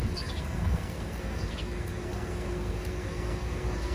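Outdoor ambience: a steady low rumble, with a faint even hum joining about two seconds in, and a few short high bird chirps.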